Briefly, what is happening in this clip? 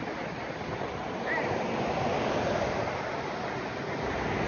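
Matanuska River's fast water rushing steadily, with wind buffeting the microphone.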